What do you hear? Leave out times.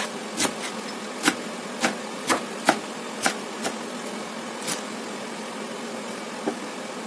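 A chef's knife chopping sorrel leaves on a wooden cutting board.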